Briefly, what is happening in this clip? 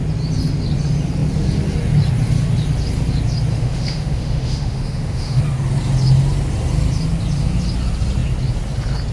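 Outdoor background: a steady low rumble with many short, high bird chirps scattered through it.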